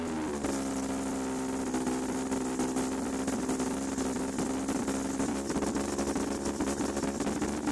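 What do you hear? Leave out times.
Freshly rebuilt three-rotor rotary engine of a Mazda RX-7 FD3S idling, heard at the tailpipe. The idle is loud and slightly choppy.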